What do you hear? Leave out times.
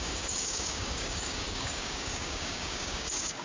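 Outdoor woodland ambience: a steady hiss.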